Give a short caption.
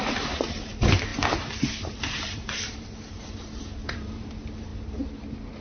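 A backpack being handled and turned over by hand.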